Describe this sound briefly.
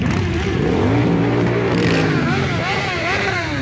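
A stream of motorcycles (adventure tourers, cruisers and sport bikes) riding past one after another, their engines running steadily.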